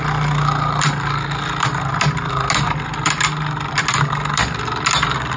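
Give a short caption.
Two Beyblade Burst spinning tops whirling and clashing in a stadium.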